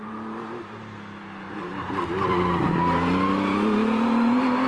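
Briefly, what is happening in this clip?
Single-seater hill-climb racing car engine accelerating hard at full throttle, its pitch climbing repeatedly through the gears with short breaks between.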